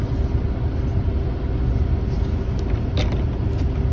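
Steady low rumble and hum of the car's cabin, with one faint plastic click about three seconds in as the dome-light lens is handled.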